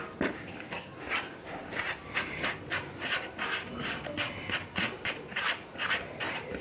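The paper-foil seal of a plastic protein-powder tub being peeled and torn away from the tub's rim, a run of short scratchy rustling strokes, about three a second.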